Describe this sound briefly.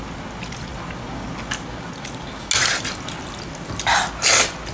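Close-miked eating sounds: slurping and chewing glass noodles in a wet sauce. The sounds come in short, irregular bursts of wet mouth noise and small clicks.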